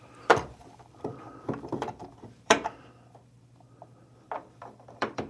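Scattered light clicks and knocks of a plastic condensate pump housing being handled and pressed into place against a wooden backboard under a mini-split head unit. Two knocks stand out, about half a second in and near the three-second mark.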